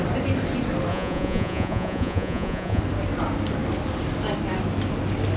Soundscapes > Urban
Cardiff - Womanby St 01
cardiff, citycentre, fieldrecording